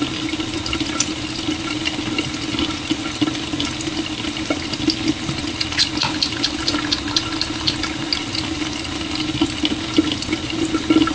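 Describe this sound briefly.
Thin stream of water trickling steadily from a bathroom faucet into the sink, with faint clicks of a cat lapping at the stream.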